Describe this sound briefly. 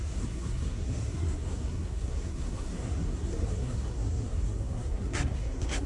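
Steady low rumble of wind and surf on the camera microphone along the beach.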